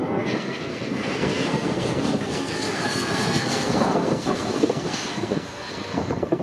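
Airbus A320-232's IAE V2500 turbofan engines passing low overhead on final approach: a broad jet rumble with a faint high whine that sags slightly in pitch as the aircraft goes by, easing off near the end.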